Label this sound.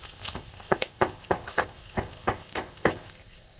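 frying fish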